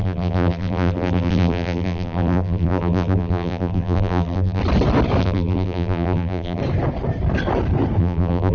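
Wind rushing over the microphone, filmed from an open window or door of a moving passenger train, over the steady running noise of the train at speed. The wind comes in irregular gusts.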